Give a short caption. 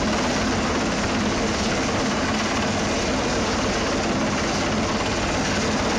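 Coastguard search-and-rescue helicopter hovering low overhead. Its rotor and engine noise is loud and steady.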